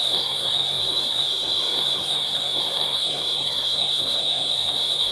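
Forest insects droning: one steady, high-pitched whine that holds the same pitch without a break.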